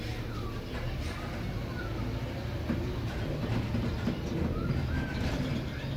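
Volvo B7R LE city bus under way: the diesel engine runs with a steady low hum while the body and fittings rattle and knock over the road, the rattling heavier from about halfway.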